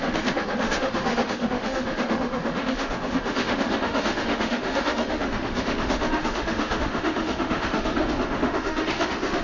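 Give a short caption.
Hunslet saddle tank steam locomotive working a passenger train, with a continuous run of exhaust beats, a faint steady tone underneath, and the coaches' wheels clattering over the rails.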